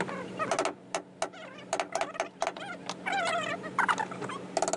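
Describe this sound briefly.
Hand chisel cutting into wood: a run of sharp clicks and cuts. Wavering pitched calls sound in the background.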